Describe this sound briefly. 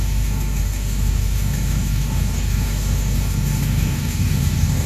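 A 1965 Ford Mustang's 289 small-block V8 on a Fitech Go Street EFI idling steadily, warming up after a cold start.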